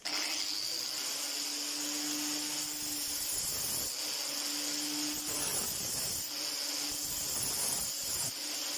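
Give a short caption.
A bench-mounted angle grinder starts suddenly and runs with a steady high whine while a small metal piece is held against its disc and ground.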